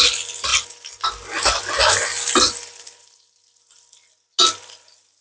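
Sliced aromatics (chilies, shallots, lemongrass, lime leaves) sizzling in a wok as a metal spatula stirs and scrapes them, in two spells over the first three seconds. Then the sizzle dies down, and near the end comes one sharp knock.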